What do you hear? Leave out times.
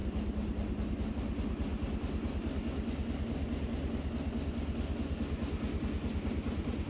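An engine running steadily and loudly close by, with a fast, even firing rhythm and a deep low drone.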